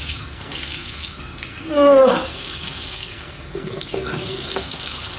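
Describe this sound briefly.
Kitchen tap running into a stainless steel sink, the stream splashing as a large trout is held and moved under it, the hiss growing and fading.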